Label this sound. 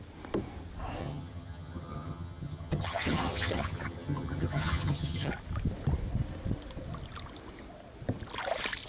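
rowing oars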